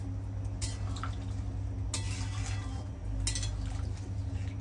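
Metal spoon stirring chicken curry in an aluminium kadai, with several short scrapes and clinks against the pan over a steady low hum.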